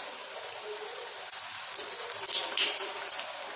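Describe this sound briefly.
Batter-coated green chillies (mirchi bajji) deep-frying in hot oil in a metal kadai: a steady sizzle full of small crackles and pops. Now and then a perforated slotted spoon knocks and scrapes against the pan as the fritters are turned.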